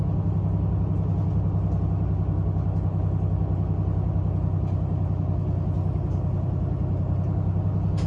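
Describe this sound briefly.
City bus's engine running and its road noise heard from inside the cabin as it drives along.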